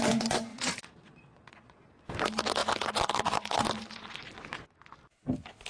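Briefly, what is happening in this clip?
A car tyre rolling over objects on asphalt and crushing them: several separate bursts of cracking and crunching with short pauses between, one of them a plastic model car splitting under the wheel.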